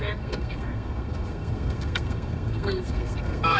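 Steady low rumble of a pickup truck driving on a gravel road, heard from inside the cabin, with a few brief clicks and rattles.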